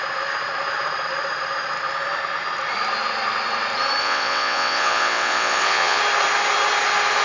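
DeWalt Atomic 20V MAX brushless compact cordless bandsaw running with no load, a steady motor-and-blade whine. Its pitch steps up about four times in the second half, each a little higher and louder, as the speed dial is turned up through its 150 to 380 feet-per-minute range.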